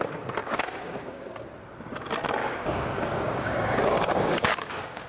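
Skateboard wheels rolling and carving across a concrete bowl, a steady grinding roll with knocks of the board and trucks, two sharp ones near the end.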